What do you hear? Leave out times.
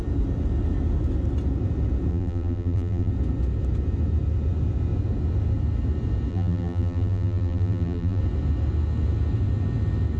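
Boeing 737's turbofan engines at takeoff thrust, heard inside the cabin over the wing.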